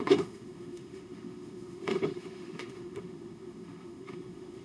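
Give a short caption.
Hands handling a gum pack and foam craft pieces on a cutting mat: three sharp taps or clicks, over a steady low hum.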